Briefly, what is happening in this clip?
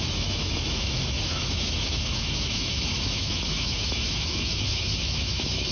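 Steady outdoor ambience: a continuous high-pitched insect chorus over a constant low rumble.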